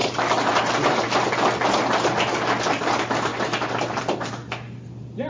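Audience applauding: a dense patter of hand claps that builds quickly and dies away about four and a half seconds in.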